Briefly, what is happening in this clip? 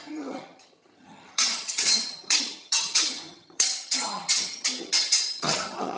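Metal stage-combat swords clashing in quick flurries of strikes, each hit with a short metallic ring, with brief pauses between the flurries.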